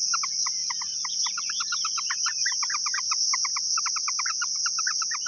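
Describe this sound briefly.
Steady high-pitched insect drone (cicadas or crickets) throughout.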